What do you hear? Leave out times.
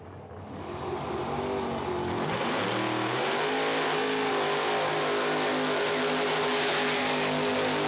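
Small-tire drag car doing a burnout at the starting line: the engine revs up and holds a high, steady pitch under the hiss of spinning rear tires.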